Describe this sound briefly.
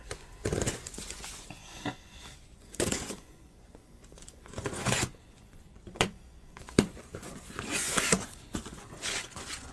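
Cardboard case packaging being torn open, ripping and crinkling in irregular bursts.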